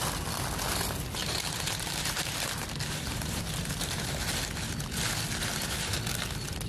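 Dry fallen leaves crinkling and crackling as a hand works through the leaf litter to pick a morel mushroom, with small irregular crackles throughout.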